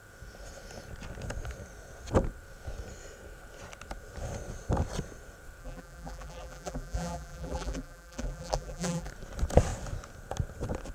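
Sheets of paper being handled and leafed through on a table: scattered rustles, taps and small knocks, over a faint steady high hum.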